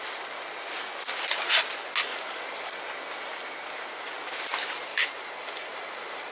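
Eggs being cracked on a bowl rim and separated: two sharp cracks about three seconds apart, with softer taps and shell-handling noises around them.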